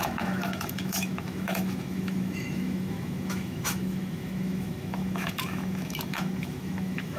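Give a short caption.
Two AA batteries being fitted one after another into the plastic battery compartment of a toy train engine.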